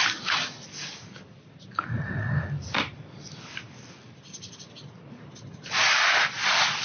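Short rubbing and scuffing noises, with one longer, louder rub about six seconds in.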